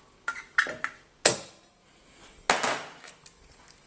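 Metal tools and clamps being handled at a workbench: a run of sharp clicks and knocks, with two louder clanks about one and a half and three seconds in, then a few light ticks.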